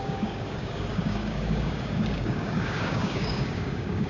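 Low, steady rumble of a car driving slowly in city traffic, heard from inside the cabin: engine and road noise with some wind on the microphone.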